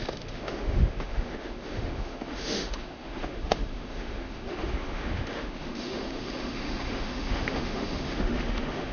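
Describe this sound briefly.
Mountain bike (Yeti SB150) being ridden on a dirt trail.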